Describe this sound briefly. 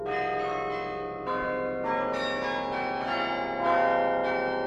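Bells of the Laura Spelman Rockefeller Memorial Carillon played from its baton keyboard: a chord left ringing.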